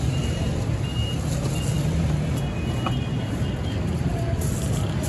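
Steady low rumble of busy street traffic, with a few short high beeps in the first half. Near the end there is a crinkling of aluminium foil being pressed over a clay pot.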